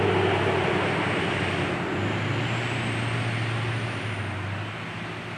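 Engine hum of a passing motor vehicle, loudest near the start and slowly fading, its low drone stepping up in pitch about two seconds in.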